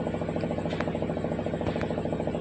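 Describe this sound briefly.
A steady machine hum with a fine rapid pulse, and a few faint clicks.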